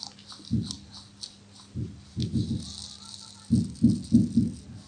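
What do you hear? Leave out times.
Dry foam sponge being chewed close to the microphone: a run of fine crackly, tearing crunches.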